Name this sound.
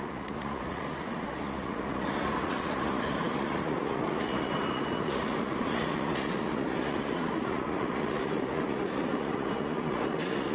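subway train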